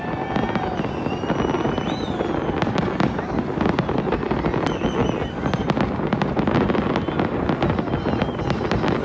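Large fireworks display: a continuous rumble of many shells bursting, with sharp cracks scattered throughout.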